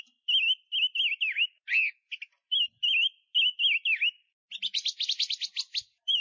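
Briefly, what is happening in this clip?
Gouldian finch calling.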